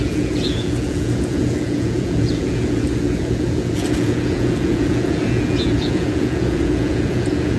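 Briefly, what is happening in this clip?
Steady low engine or motor hum, holding a constant level, with faint short high chirps scattered through it.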